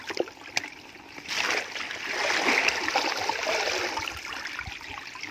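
Shallow muddy water splashing and sloshing as hands work through it among water hyacinth, with small clicks. It gets louder about one and a half seconds in and eases off near the end.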